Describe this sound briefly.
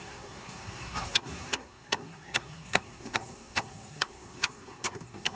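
Hammer blows on steel.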